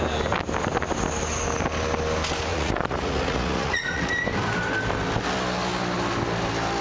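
Coco-taxi, a three-wheeled motor-scooter taxi, running along a street with its small engine droning, heard from the open seat together with wind and road noise. A brief high tone sounds about three and a half seconds in.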